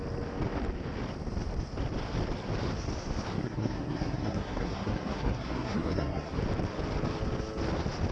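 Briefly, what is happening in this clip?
Motorcycle engine accelerating.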